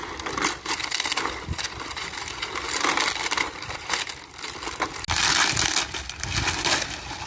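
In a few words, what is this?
palm fronds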